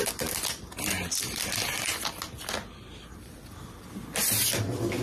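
Cards being handled and the plastic wrapper of a trading-card pack crinkling, as a run of quick sharp clicks and crackles. A short swish of cards sliding comes about four seconds in, and after it a low steady hum begins.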